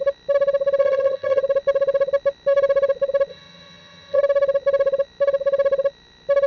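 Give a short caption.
Eastern screech owl giving its trill call, a steady-pitched run of rapid notes.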